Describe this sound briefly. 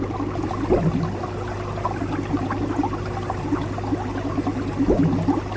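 Aquarium water bubbling and gurgling over a steady low hum from the tank's pump.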